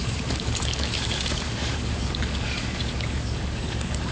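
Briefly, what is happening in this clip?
Wet squelches and small splashes as a fish is handled and scrubbed by hand in a metal basin of water.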